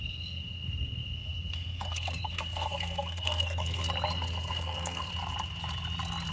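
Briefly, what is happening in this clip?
Insects trilling steadily on one high note over a steady low hum.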